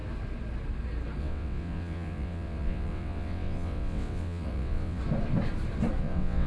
Tamsui District, New Taipei City - Tamsui Line (Taipei Metro)
from Zhuwei Station to Tamsui Station, Binaural recordings, Sony PCM D50 + Soundman OKM II